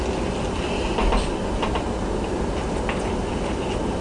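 A handful of light clicks of a utensil against a metal serving tray as spaghetti is scooped out, most of them between one and two seconds in.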